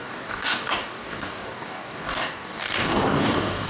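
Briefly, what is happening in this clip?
Domestic cat meowing.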